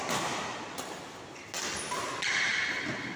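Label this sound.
badminton racket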